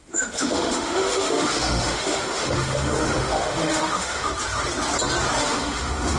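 Water running, starting suddenly under half a second in and then rushing steadily.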